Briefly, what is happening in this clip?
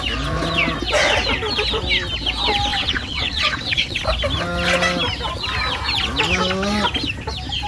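A flock of chickens clucking and calling, many short high calls overlapping throughout.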